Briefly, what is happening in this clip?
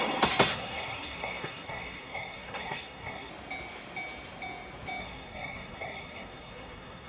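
Freight train's container flatcars rolling past over a level crossing: steady wheel rumble and clatter with a high ringing squeal.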